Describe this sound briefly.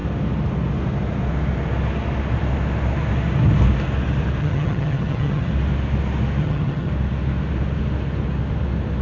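Steady low drone of a car's engine and tyres heard from inside the moving car, broken by a few short thumps.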